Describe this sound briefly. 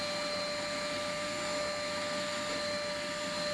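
Caramba wet/dry vacuum cleaner running steadily while vacuuming a car's interior: a constant whine over the rush of sucked air.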